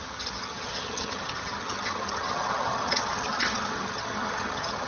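Cat nibbling at a bouquet of roses: small scattered clicks and crinkles of chewing on the flowers and their plastic wrapping, with one sharper click about three and a half seconds in, over a steady hiss.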